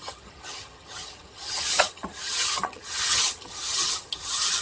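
Pencil scratching across brown pattern paper in about five faint, short strokes, roughly one a second, as a curved line is drawn.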